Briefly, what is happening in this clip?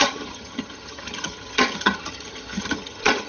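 Wooden spoon stirring sliced carrots and mushrooms in the stainless steel inner pot of an Instant Pot on sauté: scrapes and knocks against the pot over a faint sizzle of frying vegetables.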